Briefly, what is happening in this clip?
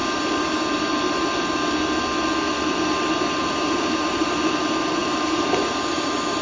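TIG welding arc on steel: a steady hiss with faint steady whining tones, with filler rod fed into a gapped corner joint.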